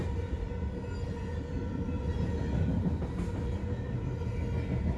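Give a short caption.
Diesel locomotive's multi-tone air horn blowing for the grade crossing: the tail of one long blast.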